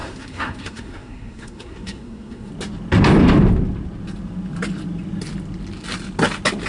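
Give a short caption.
Wooden pallets being dropped and slid onto a stack in a pickup truck bed: a few wooden bangs and clatters.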